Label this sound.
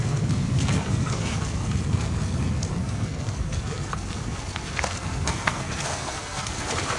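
wind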